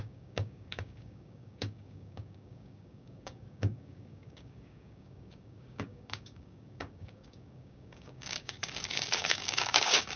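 Scattered light clicks and taps of trading cards and plastic card holders being handled, then, from about eight seconds in, a loud, dense crinkling of plastic wrap being torn off a box of baseball cards.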